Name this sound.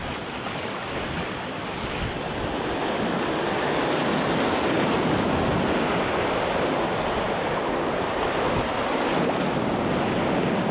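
river rapid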